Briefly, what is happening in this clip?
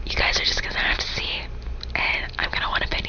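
A woman whispering close to the microphone in phrases with short pauses.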